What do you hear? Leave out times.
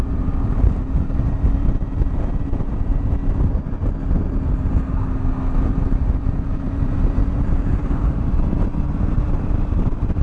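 Wind buffeting the microphone over the steady drone of a Triumph Tiger 800's three-cylinder engine cruising at road speed, its pitch creeping up a little as the bike speeds up.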